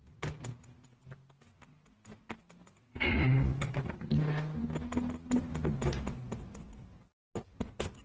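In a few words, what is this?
painting on canvas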